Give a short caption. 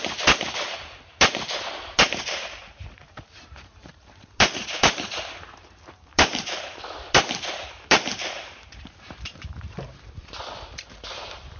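Pistol shots fired during a practical shooting stage: many sharp reports, often in quick pairs.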